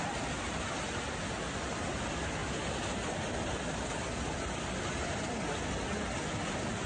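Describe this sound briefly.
Steady rush of ocean surf washing up onto the beach.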